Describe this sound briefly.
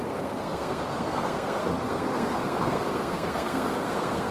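Small waves washing against a pebble shore and concrete breakwater.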